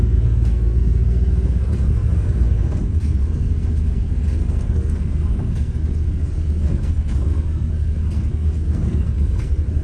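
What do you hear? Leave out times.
London bus in motion, heard from on board.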